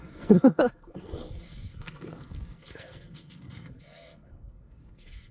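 A short wavering cry from a person about half a second in, then several separate soft hissing swishes, each a fraction of a second long: fly line being stripped in by hand while a hooked trout is played on a fly rod.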